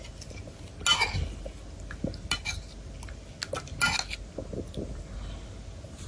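Metal serving spoon clinking against a ceramic bowl while scooping curry: two sharp clinks about three seconds apart, with a few faint taps between.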